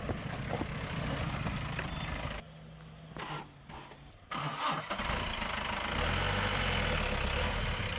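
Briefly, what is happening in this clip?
Old-model Mahindra Thar's diesel engine running as the jeep crawls through a muddy, water-filled rut.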